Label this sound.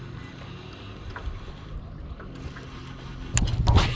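fishing cast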